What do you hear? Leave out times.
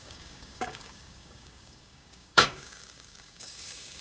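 Diced pancetta frying in a cast-iron pan, a wooden spatula stirring and scraping against the pan, with a few sharp knocks.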